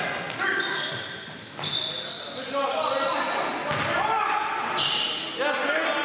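Live sound of an indoor basketball game: a basketball bouncing on the hardwood court, short high shoe squeaks, and players' voices calling out, all echoing in a large gym.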